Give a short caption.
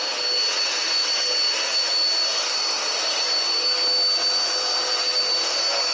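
Dirt Devil upright vacuum cleaner switched on.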